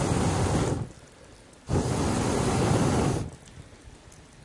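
A hand pull saw cutting through a wooden log in two long, rasping strokes, each about a second and a half.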